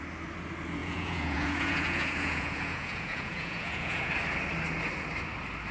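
A large tanker truck's diesel engine and tyres pass close by on the road. The sound builds to its loudest about one and a half seconds in, and further road traffic keeps going afterwards.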